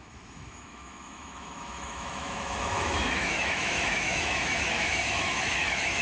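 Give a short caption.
Two trains passing at speed on the main line, one after the other.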